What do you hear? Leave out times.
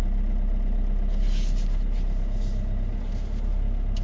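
Car engine running at low revs, heard from inside the cabin as the car reverses slowly: a steady low rumble with a few faint clicks.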